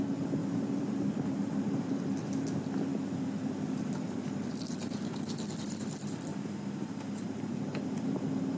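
Steady low mechanical hum, with a spell of fast, fine metallic rattling for about a second and a half midway through.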